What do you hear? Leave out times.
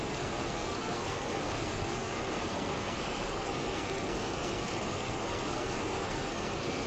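High-speed rapier jacquard loom running at full speed while it weaves, a loud, steady mechanical noise.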